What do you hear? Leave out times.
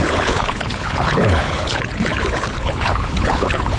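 Kayak paddling: a double-bladed paddle dipping and pulling through calm water.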